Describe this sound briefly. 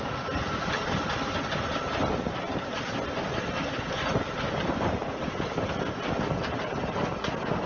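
Tractor engine running with the dense mechanical clatter of a PTO-driven Gramegna crankshaft spading machine as its spades dig in and throw soil back. A steady high whine sits over the clatter.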